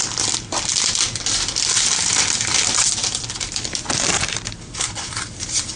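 Clear plastic packaging bags of a craft kit crinkling as they are handled and shuffled: a dense crackling that is loudest in the first few seconds and thins out near the end.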